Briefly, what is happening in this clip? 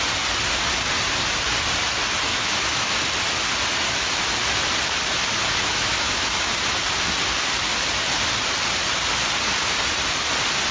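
Steady rain falling on the leaves of a woodland canopy, an even hiss.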